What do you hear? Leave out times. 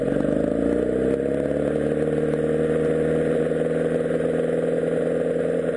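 Kawasaki Ninja ZX-10R SE's inline-four engine running while riding.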